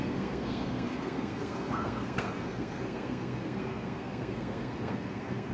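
New York City subway 3 train standing at the platform, its cars' equipment humming steadily under a wash of station noise, with a short sharp click about two and a half seconds in.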